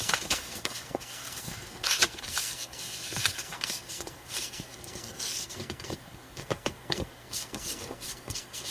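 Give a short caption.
A sheet of slightly thick colored drawing paper being folded by hand, rubbing and sliding on the table, with sharp crackles as the creases are pressed flat. It comes in irregular bursts with short pauses between them.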